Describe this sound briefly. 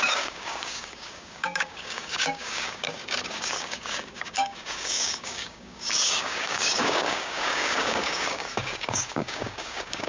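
Camping gear being handled: nylon stuff sacks and tent fabric rustling and scraping, with light clinks and knocks from poles and other equipment.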